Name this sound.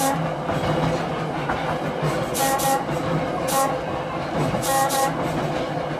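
trolley whistle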